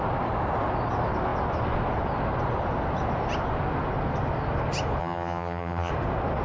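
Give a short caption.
Steady rushing outdoor background noise with short, sharp ticks scattered through it.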